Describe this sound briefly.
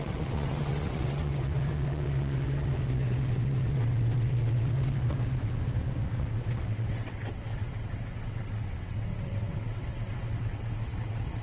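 Jeep engines running at low revs as lifted 4x4s crawl through deep ruts.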